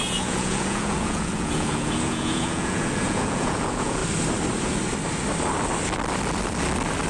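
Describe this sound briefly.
Steady rushing wind buffeting the microphone of a moving camera, over road and traffic noise.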